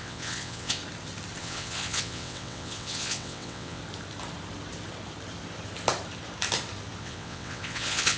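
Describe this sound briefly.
Metal fork and spoon clinking and scraping against plates and bowls as vegetables and raw pork are handled at the table.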